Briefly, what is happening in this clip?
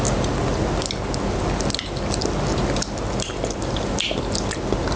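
People eating spicy chicken feet with their hands, chewing and biting the meat off the bones, with many short sharp clicks throughout.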